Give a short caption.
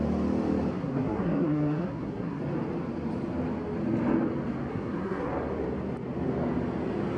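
Continuous low rumble of motor-vehicle engine and traffic noise, swelling and easing slightly; no chewing stands out above it.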